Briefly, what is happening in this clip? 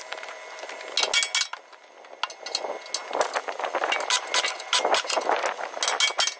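Irregular light metallic clinks and scuffs of steel tools being handled and set down.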